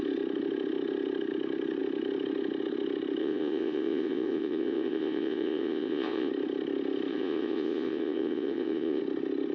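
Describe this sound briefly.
Echo CS-440 EVL two-stroke chainsaw engine running at a steady speed.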